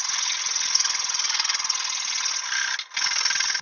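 Hand rasp filing an oak axe handle, rounding off the cut edges: a steady scraping hiss with a brief break about three seconds in, stopping just before the end.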